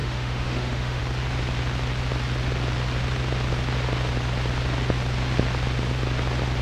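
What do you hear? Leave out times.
Steady hiss with a low, constant hum underneath, the background noise of an old film soundtrack, with a few faint clicks.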